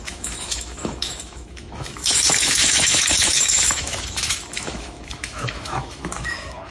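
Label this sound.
dog claws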